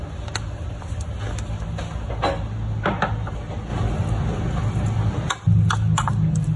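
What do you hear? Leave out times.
Scattered clicks and knocks of a utensil against a bowl as chopped hard-boiled egg is scraped in and mayonnaise is added.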